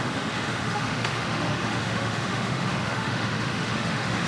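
Steady outdoor ambience of a beachfront street: an even low rumble, with a faint click about a second in.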